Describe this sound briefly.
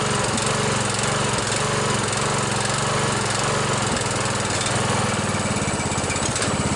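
16 hp Briggs & Stratton single-cylinder overhead-valve engine of a riding lawnmower running steadily, just after its valve lash has been adjusted to cure hard turning over.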